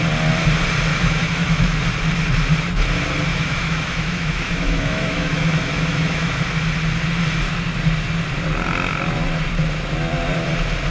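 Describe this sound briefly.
Dirt bike engine running steadily while riding along a dirt road, its note wavering up and down a little with the throttle.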